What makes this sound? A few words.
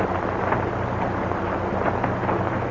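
horse hooves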